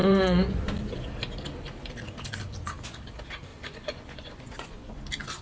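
Close-up eating sounds of crispy fried chicken being chewed: many small clicks and crackles from the mouth. A short hummed vocal sound comes about a third of a second in.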